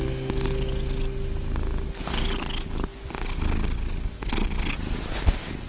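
Domestic cat purring steadily, with a few short breathy hisses.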